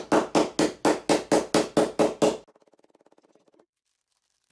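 Wooden meat mallet pounding a frozen, wrapped Hershey's chocolate bar to break it into pieces: about ten loud, sharp blows at roughly four a second, stopping about two and a half seconds in.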